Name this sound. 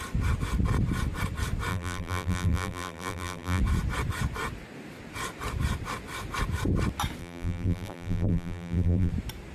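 hand saw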